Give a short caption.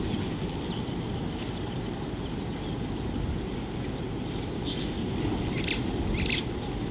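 Small birds chirping in short, scattered high calls over a steady low background noise, with a few louder calls late on.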